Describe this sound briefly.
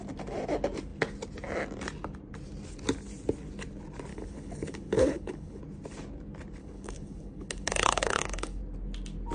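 Cardboard retail box being handled and opened: scattered light taps and rubs of fingers on the card.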